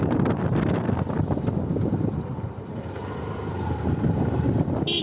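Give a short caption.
Wind buffeting the microphone over the rumble of a moving vehicle riding along a rough road.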